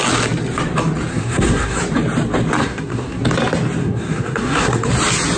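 A cardboard shipping box being torn open by hand: the taped flap pulled and ripped, with cardboard rustling and scattered sharp clicks and taps, the sharpest about one and a half seconds in.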